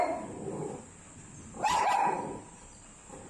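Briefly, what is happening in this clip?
A dog giving guard barks.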